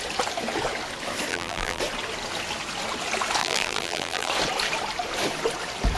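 Fast spring water rushing and churning through a narrow rock-walled channel. There is a single low thump near the end, and then the sound cuts off suddenly.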